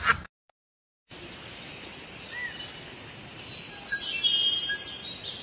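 A hen mallard-type duck quacking in a rapid run that cuts off under half a second in. After a brief silence comes forest ambience: a steady hiss with bird chirps and whistled calls, busiest a little past the middle.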